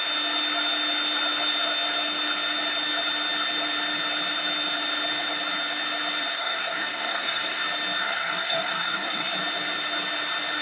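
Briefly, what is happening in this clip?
CNC wood lathe's router spindle running with a steady high-pitched whine while it cuts into a turning wooden column blank, over a rushing noise of the cut.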